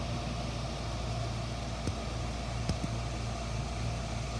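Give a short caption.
Steady low machine hum.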